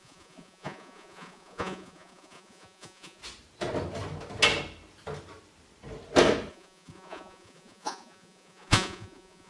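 Refrigerator door being opened and shut, with things taken out and handled: a series of separate knocks and clunks, the loudest around the middle.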